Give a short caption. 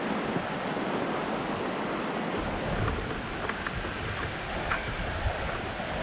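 Mountain stream rushing steadily over rocks, an even hiss, with a few light knocks of footsteps on the wooden planks of a suspension footbridge.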